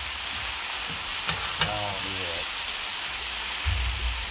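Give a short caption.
Smash burger patties, potato wedges and onions sizzling on a hot flat-top steel griddle.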